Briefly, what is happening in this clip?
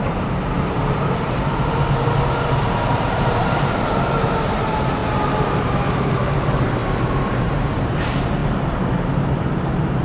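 Road traffic with heavy vehicles: a steady low engine rumble.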